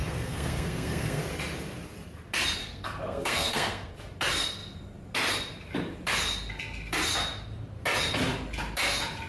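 A butcher's cleaver chopping through the ribs of a hanging side of beef: a long series of sharp chops, roughly two a second, coming faster near the end. Steady street traffic noise comes first, for about three seconds.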